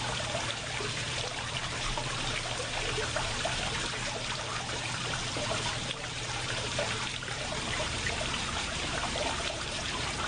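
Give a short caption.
Water steadily splashing and trickling into a koi pond.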